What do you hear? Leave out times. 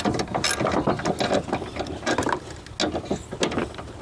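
Hand ratchet clicking rapidly and continuously as a long battery hold-down bolt is run up and tightened.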